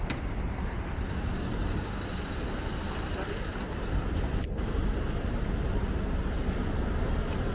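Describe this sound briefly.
Busy city street ambience.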